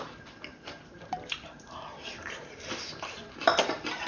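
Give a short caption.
Chopsticks clicking and tapping against bowls and dishes while eating: a series of light clinks.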